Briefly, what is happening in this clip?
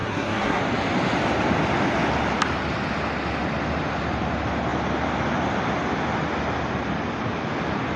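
Sea surf: choppy waves breaking and washing onto the shore in a steady rush.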